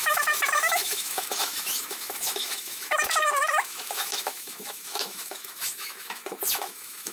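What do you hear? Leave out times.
A spatula stirring and tapping in a pan of thick curry, giving scattered small clicks, under about seven short, high, wavering squeaks that come in clusters and are the loudest sound.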